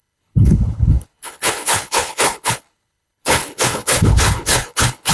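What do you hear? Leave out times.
White cabbage being shredded on a stainless steel box grater.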